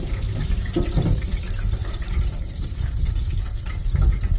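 Hot oil sizzling in an electric deep fryer after chicken fingers have been fried, a steady hiss. Metal tongs knock against the wire fry basket a few times.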